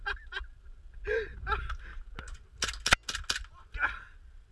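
Airsoft guns firing a string of sharp, irregular single shots, the loudest about three seconds in, with short shouted exclamations between them.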